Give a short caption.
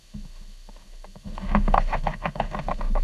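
Kayak paddle strokes: water splashing and dripping off the paddle blades as the kayak moves through the water, with a low rumble underneath.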